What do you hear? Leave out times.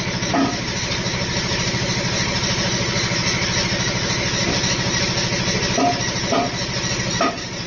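Repeated sharp metallic clicks and taps as the aluminium piston of a dump truck's dump-box control valve is handled and pushed in its bore, heard over a steady engine-like hum and hiss.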